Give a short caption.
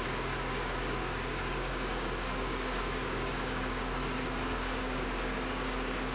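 Roadtec SB-2500 shuttle buggy and asphalt paver running steadily up close, diesel engines and conveyors working, with a constant hum over the engine noise.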